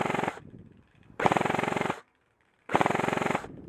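Classic Army ECS M4 airsoft electric gun firing three short full-auto bursts, each well under a second long. Its high-speed motor drives standard 18:1 gears at about 25 rounds a second.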